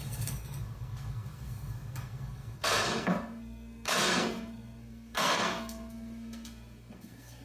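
Three hard hammering blows, a little over a second apart, driving on the left front fork leg/stanchion of a 1961 Norton Manxman; each leaves a metallic ring that dies away. The stanchion is very tight, possibly bent.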